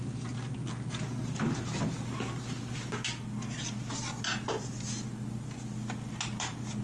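Thin sheet-metal windscreen form and small hand tools being handled on a workbench: a string of sharp metallic clinks and knocks, over a steady low hum.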